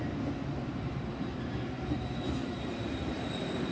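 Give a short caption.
Metra diesel-hauled commuter train arriving at a station.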